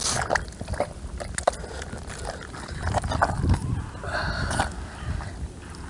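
Wet mud squelching and sucking, with irregular sharp clicks and crackles, as an arm works around inside a muddy eel hole.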